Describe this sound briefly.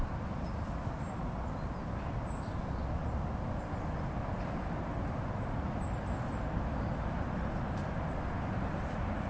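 Outdoor park ambience: a steady low rumble with a few faint, short high bird chirps.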